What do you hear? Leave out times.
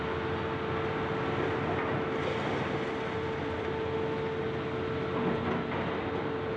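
Heavy demolition machinery running steadily, a high-reach excavator at work, with a constant whine over a rough noise.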